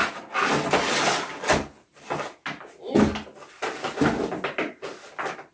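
Cardboard packaging of a kit box being opened and handled: irregular rustling and scraping of cardboard, with a few dull knocks as the box and its inner tray bump about. It thins out near the end.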